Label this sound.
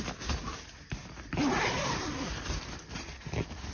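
zipper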